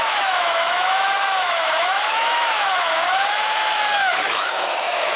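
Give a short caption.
Hand-held electric drill boring a bolt hole through an aluminium strip and aluminium greenhouse frame.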